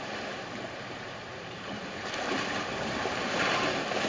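1972 Chevy Blazer wading through a deep water crossing: water sloshing and splashing around the truck with its engine running underneath. The splashing grows louder about two and a half seconds in.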